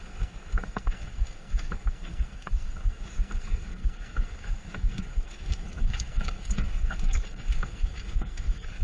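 Hardtail mountain bike jolting over a rough, stony dirt trail: an irregular, rapid run of low thumps and knocks with scattered light clicks and rattles.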